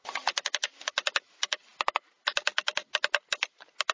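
Rapid light hammer taps on a wooden floorboard, in quick runs of several taps with short pauses between them. The board is being driven into its grooved frame so the open gap in the joint closes up tight.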